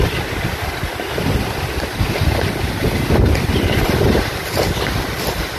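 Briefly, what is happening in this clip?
Footsteps and rustling through moss and low shrubs on a forest floor, with wind rumbling on the phone's microphone.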